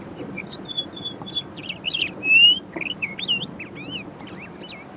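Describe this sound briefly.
Eastern clapper lark singing a fast, varied run of short chirps and slurred whistles, mimicking the calls of other birds rather than giving its usual flight-display whistle. A few notes stand out louder, over steady low background noise.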